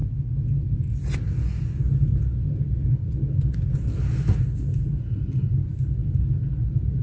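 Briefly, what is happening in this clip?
Freight train boxcars rolling past: a steady low rumble of steel wheels on rail.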